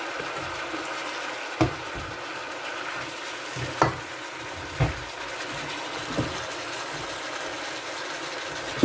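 Chicken, potatoes and carrots sizzling in a hot pan while a wooden spatula stirs them, with five sharp knocks of the spatula against the pan, the loudest about four seconds in.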